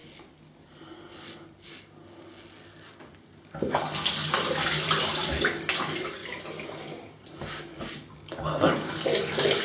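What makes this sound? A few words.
safety razor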